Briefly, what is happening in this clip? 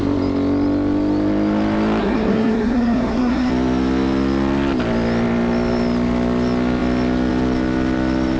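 KTM RC 390's single-cylinder engine through a full-system Akrapovic exhaust, under way. It rises in pitch under throttle and drops back sharply several times, as with gear changes.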